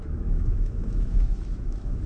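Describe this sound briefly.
Land Rover driving over a rough, muddy off-road track, heard from inside the cabin: a continuous low rumble of engine and tyres.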